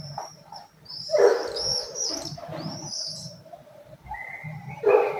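Swifts screaming overhead: high, thin screeching calls, several in a row near the middle. A dog barks in the distance, once about a second in and again near the end.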